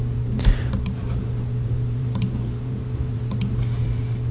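Computer mouse clicking: a handful of sharp clicks spaced a second or more apart, several of them in close pairs, over a low steady hum.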